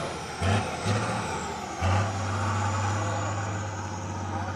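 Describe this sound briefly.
Tatra trial truck's diesel engine pulling hard at high, steady revs under load over rough ground.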